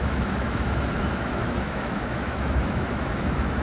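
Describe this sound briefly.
Steady rumble of street traffic and a train from a film's soundtrack, played through a television's speakers and picked up across the room.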